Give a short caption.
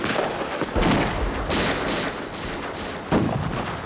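Irregular battle gunfire: scattered shots and short bursts.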